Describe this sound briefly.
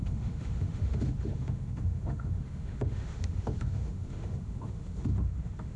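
Wind buffeting the microphone, a steady low rumble, with scattered light clicks and taps from the kayak and tackle during a fight with a hooked fish.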